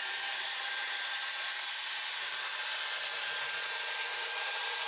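Wolkinz Cosmo robot vacuum cleaner running as it cleans along the edges of the room: a steady whoosh from its inverter suction motor and fan, with a faint high whine.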